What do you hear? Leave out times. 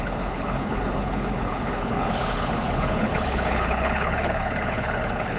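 Diesel engine of an eight-wheeled Tatra 813 trial truck running under load as it crawls up a steep dirt slope.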